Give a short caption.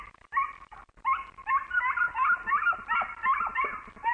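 A pack of hunting hounds yelping and baying in rapid, overlapping cries, giving tongue on a hare's trail.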